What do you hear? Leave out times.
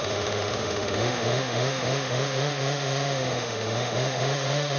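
Poulan P3314 33cc two-stroke chainsaw engine running just after starting.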